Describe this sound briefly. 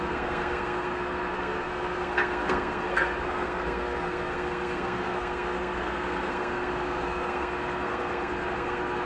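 Steady mechanical hum with a few constant tones in it, broken by a handful of short knocks and clicks.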